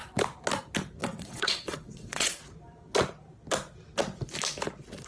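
Thick, glossy, fluffy slime squeezed and pressed by fingers on a tabletop, giving sharp, irregular popping clicks about twice a second.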